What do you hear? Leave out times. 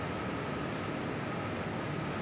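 Steady industrial machinery noise of a steel plant's continuous casting bay, running without a break, with a faint high steady whine through it.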